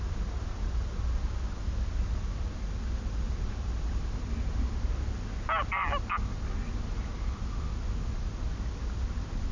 lancken-granitz: wiese - the city, the country & me: meadow
wild geese and echoing dog
the city, the country & me: march 5, 2013